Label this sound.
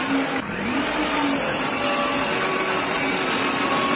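table saw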